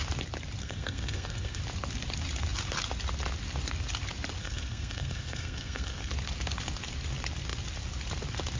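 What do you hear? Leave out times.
Small twig-and-tinder fire catching, crackling with scattered sharp snaps, over a steady rumble of rain.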